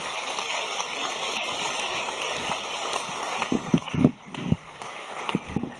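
Audience applauding steadily, then thinning out with a few low thumps near the end.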